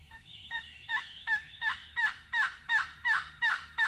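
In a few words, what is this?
turkey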